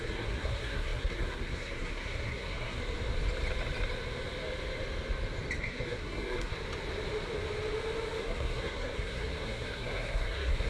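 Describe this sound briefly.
Electric go-kart motor whining, its pitch rising and falling as the kart speeds up down the straights and slows into the corners, over a steady low rumble of wind and track noise. A few brief knocks are heard along the way.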